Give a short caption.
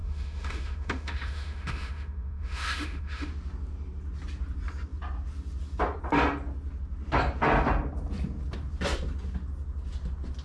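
Scattered knocks and clinks of hard objects being picked up, shifted and set down on thrift store shelves.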